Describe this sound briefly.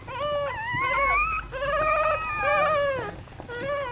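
Newborn Golden Doodle puppy crying.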